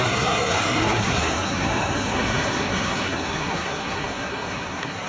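Continuous rushing roar of a multi-storey building collapsing down a hillside, its concrete and rubble crashing and sliding, easing off slightly toward the end.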